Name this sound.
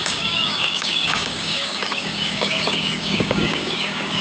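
pouring powder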